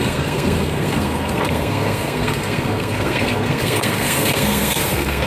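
A car driving slowly on a rough road, heard from inside the cabin: steady low engine and tyre rumble, with a few short knocks and rattles from bumps in the road.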